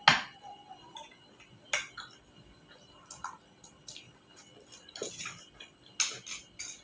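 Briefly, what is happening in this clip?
Mukbang eating sounds: a spoon and fork clicking on a plate amid the wet smacks of chewing, in faint irregular clicks.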